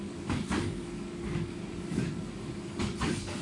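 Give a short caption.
Woodworking factory machinery running with a steady hum.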